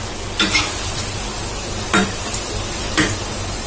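Pakoras frying in hot oil in a kadhai, with a steady sizzle. A metal spoon clinks against the pan four times as they are turned.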